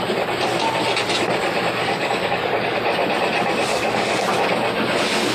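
Wax crayon scratching on paper as it is stroked back and forth in quick, short strokes: a soft, steady scratching that swells and fades with each stroke.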